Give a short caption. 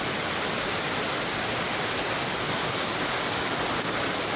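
Steady rain falling at night, an even hiss of rain with no let-up.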